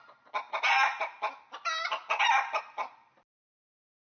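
Chicken clucking in a quick run of short calls, used as the alarm for the end of a countdown timer. It stops a little before the end.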